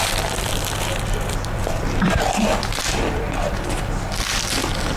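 Flaky croissant crust crunching as it is bitten into, then faint crackling and tearing as the croissant is pulled open.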